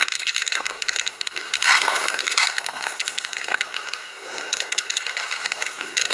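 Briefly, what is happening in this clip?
Footsteps crunching on dry fallen leaves and loose stones of a rocky trail: irregular crackling and rustling.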